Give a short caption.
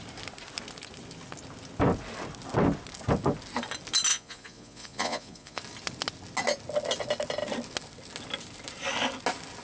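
Wood fire crackling and popping in an open hearth under a steady sizzle of chicken grilling above the flames.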